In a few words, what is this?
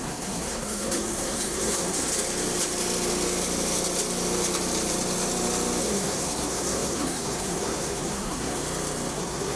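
grinding mill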